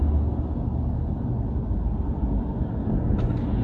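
Low, steady rumble of a car cabin, with no distinct events.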